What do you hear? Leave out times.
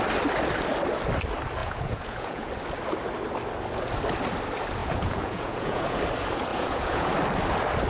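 Small waves washing and splashing against shoreline rocks, with wind buffeting the microphone.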